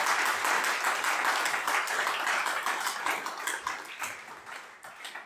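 Audience applauding at the end of a talk, the clapping dying away over the last couple of seconds before it cuts off abruptly near the end.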